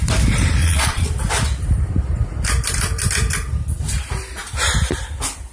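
Low rumble of air from a spinning ceiling fan buffeting the microphone held close beneath it. Irregular clicks and knocks run through it, thickest about halfway through.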